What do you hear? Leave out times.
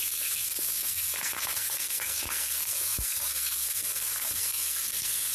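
Tempering for tomato chutney: fresh curry leaves and coriander sizzling in hot oil with garlic, green chillies, mustard and cumin in a nonstick pan, stirred with a wooden spatula, with a few sharp clicks along the way.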